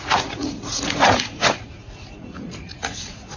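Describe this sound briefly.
Hands handling fishing-bait containers: a few short scraping, crunching noises from the steel bait bowl and woven plastic sack.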